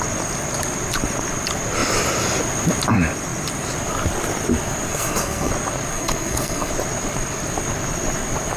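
Close-up eating by hand: wet chewing and scattered sharp mouth clicks over a steady high insect drone. About two and a half seconds in, one short loud sound sweeps quickly down in pitch.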